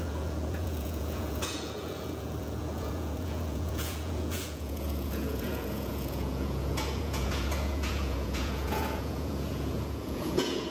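Electric arc welding a steel valve guard onto an LPG cylinder: the arc crackles and spits over the low hum of the welding machine, with a few sharp clicks. The hum shifts about four and a half seconds in.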